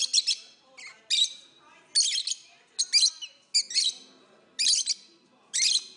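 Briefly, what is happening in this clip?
Pet peach-faced lovebirds singing.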